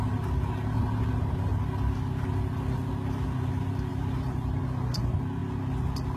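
2016 Toyota Tacoma's engine running steadily in reverse with Crawl Control engaged, the system driving the truck out of sand with no throttle from the driver. Two short clicks near the end.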